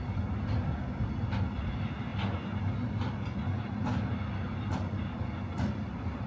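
Freight train rolling past, its wagons giving a steady low rumble with a wheel click over a rail joint a little more than once a second.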